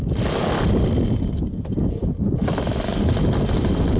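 Saito FA-62B four-stroke glow engine running steadily on a model airplane, a rapid even pulsing.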